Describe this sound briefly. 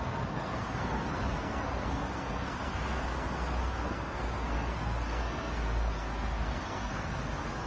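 Steady road traffic noise on a busy city street.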